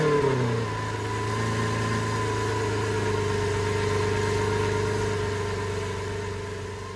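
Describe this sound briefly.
Lamborghini Aventador S's 6.5-litre V12 starting up: it catches with a sharp rev that rises and falls.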